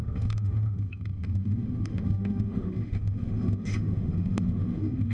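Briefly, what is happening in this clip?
Mountain bike tyres rolling fast over a paved pump track: a steady low rumble of tyre and wind noise that swells and eases in slow waves as the bike pumps over the rollers and berms.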